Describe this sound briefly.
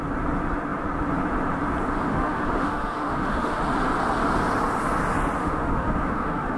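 Toyota Yaris on the move, heard from a microphone on the outside of its rear hatch: steady tyre and road noise with engine hum. A few brief swells of higher hiss come and go.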